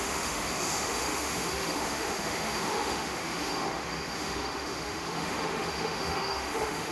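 MTR M-Train electric multiple unit running at speed, heard from inside the passenger car: a steady rumble of wheels on rail, with a faint high-pitched tone from about one and a half seconds in until near the end.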